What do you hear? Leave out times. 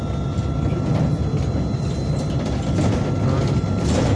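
Cabin sound of a MAZ-215 city bus on the move.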